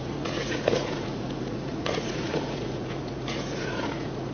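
A spatula folding whipped egg whites into thick chocolate cake batter in a metal bowl, making soft, wet swishing strokes about every second and a half.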